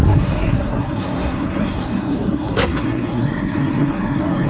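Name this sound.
charging cable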